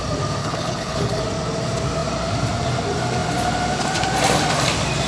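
Motorcycle engine running as the bike approaches, its note rising gradually and then dropping away about four and a half seconds in.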